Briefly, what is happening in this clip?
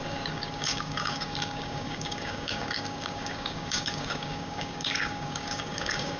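Close-miked chewing of coated ice cream bars, the crisp coating crackling in short, irregular crunches.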